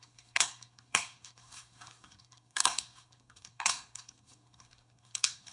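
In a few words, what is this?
plastic bearing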